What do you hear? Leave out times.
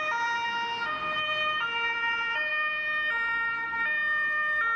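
Two-tone German fire-engine siren (Martinshorn) on a fire service equipment truck responding to an emergency, alternating steadily between two pitches.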